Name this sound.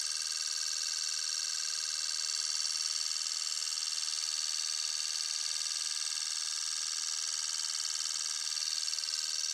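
fuel injector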